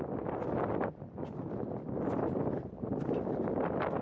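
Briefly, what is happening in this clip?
Wind buffeting a helmet-mounted camera's microphone in gusts that swell and drop, with scattered small clicks.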